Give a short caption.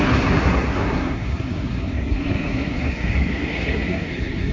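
Small ocean waves breaking and washing onto the shore, the surf hiss swelling and easing, with wind buffeting the microphone.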